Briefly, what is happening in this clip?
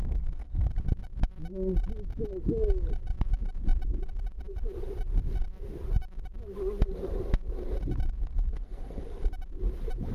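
Underwater sound picked up by a camera held under the sea: a muffled low rumble of moving water, with bubbles gurgling and many small clicks.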